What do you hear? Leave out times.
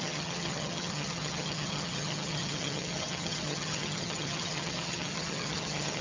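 Piston engines of light propeller aircraft idling steadily on the ground, a loud, even hum that does not rise or fall.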